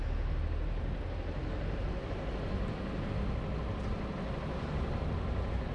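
Honda CG160 single-cylinder motorcycle on the move: heavy wind rush over the microphone with the engine's steady running beneath it.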